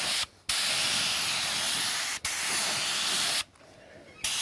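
Paint being sprayed, hissing in on-off bursts as the trigger is pulled and released: a short burst, a long one of about three seconds, then another starting near the end.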